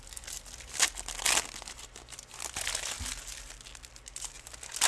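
Plastic wrapping of trading-card boxes and packs crinkling and tearing as it is handled and opened, in irregular rustles with louder ones about a second in, shortly after, and near the end.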